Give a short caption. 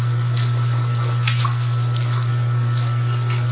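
Close-up wet chewing and mouth clicks of a person eating rice and kinilaw by hand, scattered small squishy smacks, over a steady low hum.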